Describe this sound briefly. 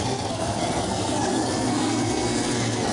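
The engines of a multi-engine modified pulling tractor running, loud and steady.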